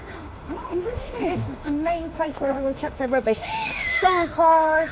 Efford Walk One: Abandonded land owned by the Showmans Guild - Abandonded land owned by the Showmans Guild